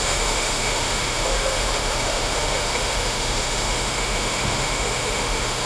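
Food processor running with its blade attachment, a faint steady whir, grinding pumpkin seeds and dates while melted cocoa butter is poured in.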